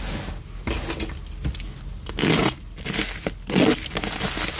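Black plastic parcel wrapping being torn open by hand, crinkling and rustling, with two loud rips about two and a half and four seconds in.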